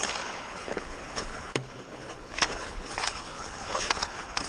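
Ice hockey skates scraping across the rink ice, with five or so sharp clacks of stick, puck and boards; the loudest comes a bit past halfway.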